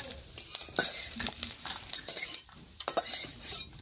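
A flat metal spatula scrapes and clinks against a metal kadai as fried small fish are lifted out and tipped into a stainless steel bowl. Short, irregular clatters and scrapes sound over a faint hiss of hot oil.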